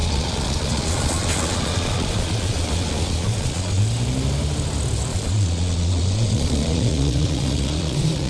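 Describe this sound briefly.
Traffic noise: a motor vehicle's engine running with a steady low rumble.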